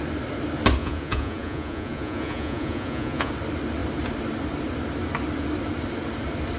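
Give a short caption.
Tagliatelle being tossed and stirred in a frying pan with a wooden spoon: a handful of sharp knocks of the spoon against the pan.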